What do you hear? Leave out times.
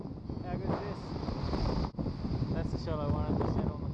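Loud wind rushing and buffeting over the camera microphone of a paraglider in flight, cut off abruptly a few times.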